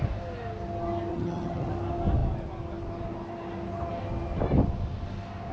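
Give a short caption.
Spinning balloon-gondola amusement ride in motion: a steady machine hum from the ride that fades in and out as it turns, over a low rush of wind and motion noise, with a few knocks from the gondola.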